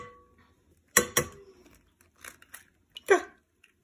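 A brown egg being tapped against the rim of a glass mixing bowl: a sharp tap with a short ring from the glass, two more taps about a second in, then faint crackling as the shell is pried apart. A short, louder muffled sound comes near the end.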